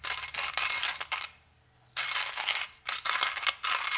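Stainless-steel hand coffee grinder rattling and scraping in three loud bursts as it is handled just after grinding.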